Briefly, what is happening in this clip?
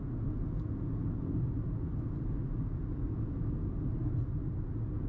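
Steady low rumble of road and tyre noise mixed with the engine, heard inside the cabin of a 2018 Hyundai Tucson 2.0 CRDi, a four-cylinder turbodiesel, cruising at a constant highway speed.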